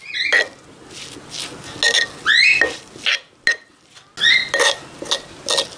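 A metal spoon and a stone pestle scraping and knocking on a stone mortar (cobek) as grated coconut seasoning is mixed by hand. The sound comes as irregular clicks and short scrapes, with a rising scrape about two seconds in.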